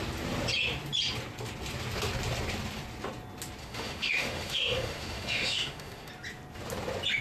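Budgerigars flapping their wings as they fly in and land on a feeding tray, with about six short, sharp chirps, the loudest about half a second in and twice near the middle.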